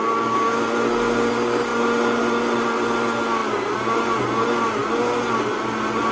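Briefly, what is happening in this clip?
Countertop blender running, blending a thick milkshake mix of berries, milk, ice cream and cookies until smooth.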